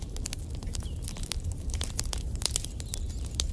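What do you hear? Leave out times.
Wood fire burning in a brick fireplace, crackling with frequent irregular sharp snaps and pops over a steady low rumble of flames.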